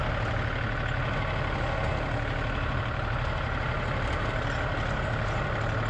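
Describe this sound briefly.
A John Deere compact tractor's diesel engine runs as the tractor drives on chained tires.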